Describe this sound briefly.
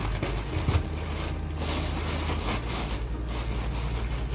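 Clear plastic bag of crushed cookies crinkling as it is handled and opened, with scattered short crackles.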